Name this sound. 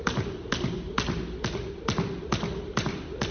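jump rope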